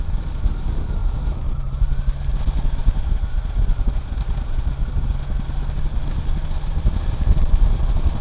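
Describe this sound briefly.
Honda CB750's inline-four engine running at road speed, heard from the rider's helmet with heavy wind rumble.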